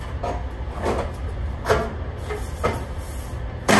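Steel replacement inner wheel-well panel being fitted into a Volkswagen Beetle's front wheel well: light scrapes and taps of the panel against the body, then a loud slap near the end as it is patted into place by hand.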